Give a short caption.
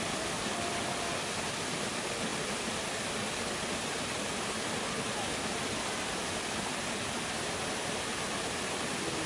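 Small waterfall: water pouring over rocks into a pool with a steady, unbroken rushing splash.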